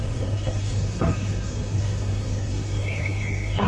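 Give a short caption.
Chopped onion frying in butter and oil in a pan, a soft steady sizzle, with three knocks of a utensil against the pan.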